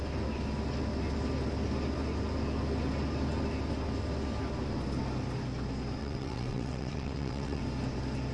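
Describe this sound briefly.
Tractor engine running steadily under load while pulling a disc plough through stubble.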